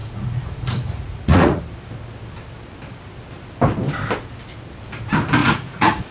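A single sharp thump about one and a half seconds in, then a few footsteps on a wooden floor as a person walks into the room, with soft knocks near the end.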